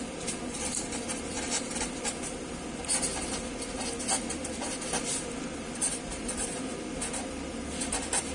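Marker pen writing on paper: a run of short, faint scratchy strokes over a steady low hum.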